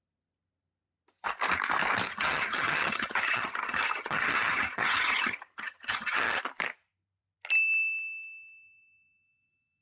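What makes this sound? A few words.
toy blocks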